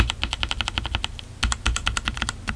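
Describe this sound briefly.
Mechanical keyboard switches tapped rapidly in about six short bursts of quick clicks with brief pauses between, one key after another. The keys are a sound test of switches lubricated with household substances: one unlubricated, the others with motor oil, butter, soap, cream and cooking oil.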